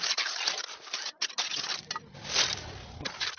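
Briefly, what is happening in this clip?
Steel mason's trowel scraping and pushing wet concrete full of coarse gravel, a run of irregular gritty scrapes and crunches.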